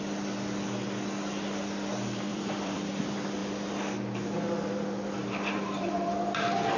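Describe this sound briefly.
Airbrush spraying paint onto a plastic scale model aircraft.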